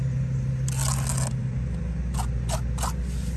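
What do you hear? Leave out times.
Bricklayer's steel trowel scraping wet mortar on clay bricks: a handful of short scrapes.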